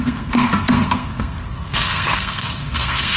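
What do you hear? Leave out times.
Rustling and rubbing of the white protective bag around a portable speaker as it is handled and lifted out of its cardboard box.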